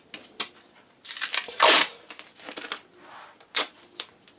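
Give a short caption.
Masking tape being pulled off the roll and torn into strips, with a hand rubbing the strips flat: several short tearing sounds.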